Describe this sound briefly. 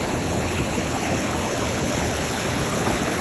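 The Fier river in flood, muddy water rushing past and breaking white around a driftwood jam against a bridge.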